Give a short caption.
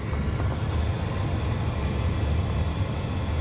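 Steady low rumble of air rushing past a glider's canopy in flight on aerotow.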